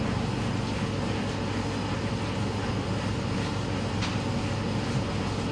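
Steady low mechanical hum, with one faint click about four seconds in.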